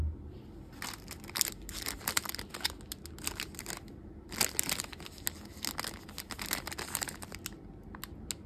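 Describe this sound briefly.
Clear plastic bakery wrapper around a canelé crinkling as it is handled, in two bouts of quick crackling.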